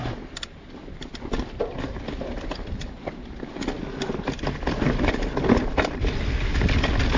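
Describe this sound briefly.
Mountain bike riding down a dirt trail: tyres rolling over dirt and rocks, with rattles and knocks from the bike and a low rush of wind on the microphone.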